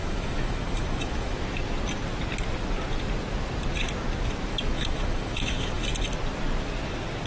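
Via ferrata lanyard carabiners clicking and clinking against the steel safety cable as they slide along it. The light metallic clicks are scattered at first and come in quick clusters from about three and a half seconds in, over a steady low background rumble.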